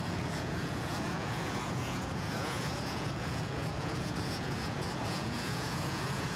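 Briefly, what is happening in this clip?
Hundreds of enduro and motocross bikes running at once in a massed race field: a loud, continuous engine din, with single bikes revving up and down within it.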